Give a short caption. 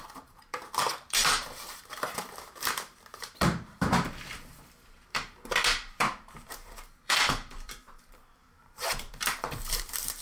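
A sealed metal tin box of hockey cards being opened by hand: the tin and its lid clacking and knocking, wrapping tearing and crinkling, and cards being handled, in a string of short, sharp clicks and rustles.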